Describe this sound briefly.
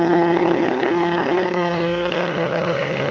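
Mud bog trucks' engines revving hard at high rpm as they drive through deep mud, the pitch climbing and wavering with the throttle.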